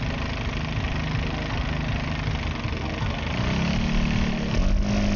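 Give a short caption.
A 3D-printed air-powered engine with a copper-pipe exhaust running on compressed air, its crankshaft bending as it is run until failure.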